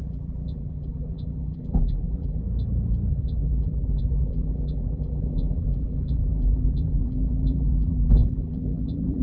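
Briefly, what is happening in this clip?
Car sounds with the engine running.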